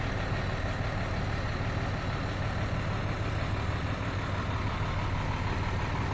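An engine idling steadily, a continuous low hum with no change in speed.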